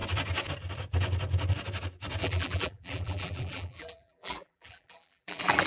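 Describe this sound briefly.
Hand saw cutting a spline kerf across the mitered corner of a laminated 2x6 rocker clamped in a vise: continuous back-and-forth sawing strokes with a few short pauses.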